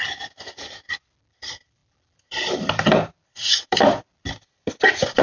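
Small cardboard boxes handled and slid across a tabletop: a few faint taps at first, then, from about halfway through, a run of rubbing and scraping sounds.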